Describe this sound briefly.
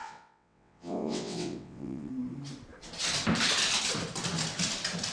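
A frustrated puppy barking and growling.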